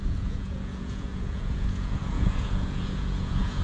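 Steady low rumble of a running motor vehicle, with wind noise on the microphone.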